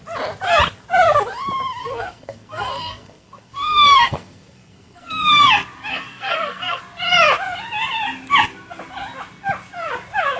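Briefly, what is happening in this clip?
Chihuahua puppies howling and crying in many short, high, wavering calls.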